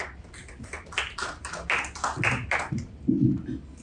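Brief scattered applause from a small audience: irregular separate hand claps over about three seconds, thinning out and stopping.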